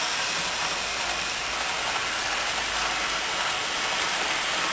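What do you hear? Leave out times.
N-gauge TOMIX JR 500 series Shinkansen model running on its track: a steady running noise of the small motor and wheels.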